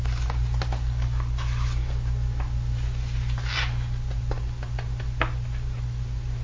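Hardcover picture book handled and turned over in the hands: scattered paper rustles and light taps, one sharper tap about five seconds in, over a steady low hum.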